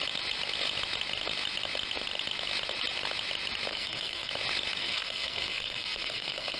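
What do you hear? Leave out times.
Ultrasonic cleaning bath running with water circulating through it and overflowing: a steady, fast crackling hiss of cavitation in the agitated water.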